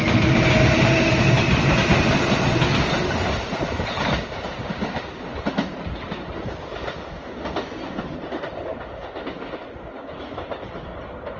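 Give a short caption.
Kintetsu Series 21 electric commuter train running out of the station.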